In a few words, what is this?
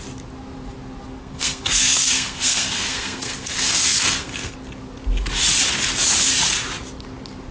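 food wrapper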